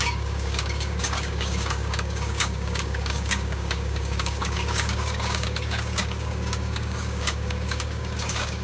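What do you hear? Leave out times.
Tractor engine running steadily while a tractor-mounted Kadıoğlu EKO sensor-arm under-row vineyard hoe works the soil, with frequent sharp clicks and rattles from the hoe and its linkage.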